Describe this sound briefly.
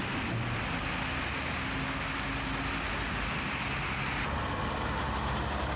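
Hino diesel truck running and travelling over a rough dirt quarry road.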